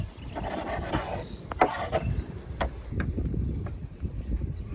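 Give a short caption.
A broad kitchen knife slicing raw beef on a wooden cutting board: a short scraping stretch and several sharp knocks of the blade on the board.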